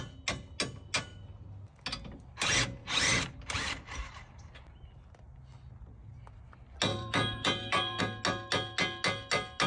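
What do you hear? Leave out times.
Clanks and knocks of hand tools and metal parts at a car's front suspension.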